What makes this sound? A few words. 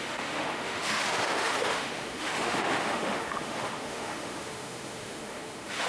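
ocean waves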